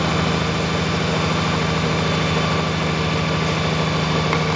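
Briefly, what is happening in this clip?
Honda Goldwing motorcycle engine idling steadily.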